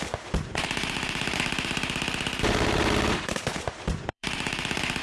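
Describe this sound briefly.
Machine gun firing blanks in rapid automatic bursts. A few scattered shots come first.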